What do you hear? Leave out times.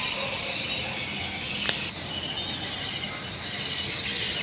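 Disc spinning in an opened Sony portable CD player.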